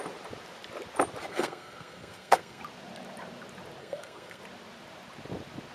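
A long pole being handled in a small boat, with a few sharp knocks and clunks of the pole against the boat. The loudest knock comes about two and a half seconds in.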